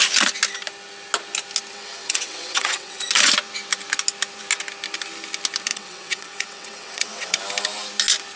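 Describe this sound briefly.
Irregular clicks, taps and clatters of plastic parts being handled and worked loose inside an opened Epson L361 inkjet printer during disassembly, with a faint steady hum beneath them.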